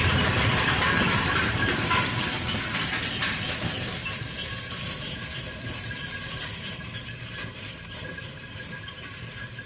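Bullock carts rolling along a paved road, their spoked wheels and wooden frames rattling and clattering, fading steadily as the carts draw away.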